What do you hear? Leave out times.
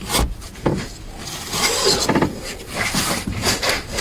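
Gloved hands working among hoses and parts in a car engine bay, making irregular rubbing and scraping sounds with scattered small clicks and knocks.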